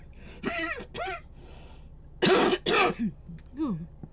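A woman's laughter breaking into coughing: a couple of short laughs, then two loud, harsh coughs about two and a half seconds in and a short falling vocal sound after; laughing is what sets off her cough.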